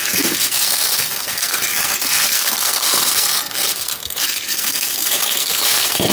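Aluminium foil crinkling and rustling as it is folded and wrapped around a rack of pork ribs, a continuous crackle throughout.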